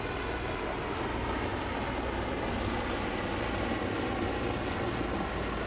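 Steady drone of aircraft engines, a continuous rumble with no break.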